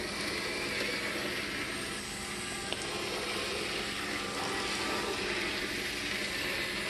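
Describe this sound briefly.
Märklin Z-scale 2-8-2 model steam locomotive running steadily around the track: a small electric motor whirring with its wheels running on the rails, over a steady low hum.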